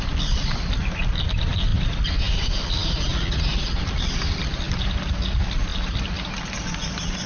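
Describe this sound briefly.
Swamp ambience.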